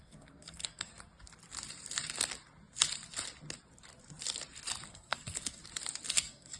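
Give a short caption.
Foam slime packed with tiny beads being squeezed, stretched and pulled apart by hand, giving an irregular run of crinkly crackles and pops, a few of them sharper and louder.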